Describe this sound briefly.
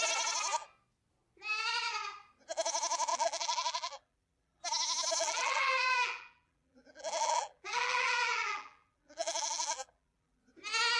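Goats bleating.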